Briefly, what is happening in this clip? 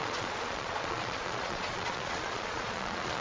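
Steady rain falling: an even hiss dotted with the ticks of individual drops.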